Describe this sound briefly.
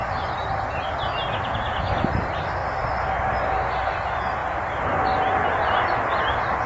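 Steady hum of distant road traffic on a ring road: continuous tyre and engine noise with no single vehicle standing out. Small birds chirp continually over it.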